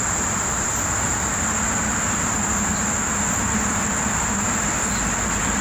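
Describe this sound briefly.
Insects trilling steadily in one continuous high-pitched tone, over a faint steady background hiss.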